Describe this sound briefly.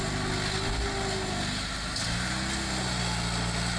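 Engine of a tracked rice harvester, converted to haul sacks of rice, running under load as it crawls through mud. Its pitch dips and rises a few times, with an occasional knock.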